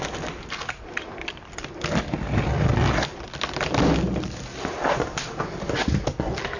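A box cutter slitting the packing tape on a cardboard box, then the cardboard flaps being pulled open: scraping, crinkling and rustling with a few sharp knocks.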